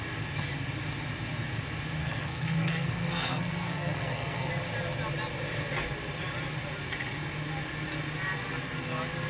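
A steady low engine hum, with faint indistinct voices now and then.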